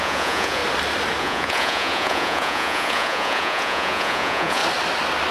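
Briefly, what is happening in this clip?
Steady, even hiss of an indoor ice-rink hall during hockey practice.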